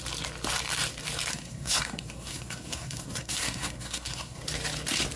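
Small plastic zip-lock bags of diamond painting drills crinkling and rustling as they are handled and shuffled. The crackle is irregular, with louder crinkles about one and a half seconds in and again near the end.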